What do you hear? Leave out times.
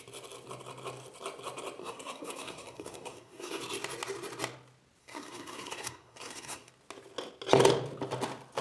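Steel wire brush scrubbing rust off the rusty head of an old areca nut cutter: rapid back-and-forth scratching with a few short pauses.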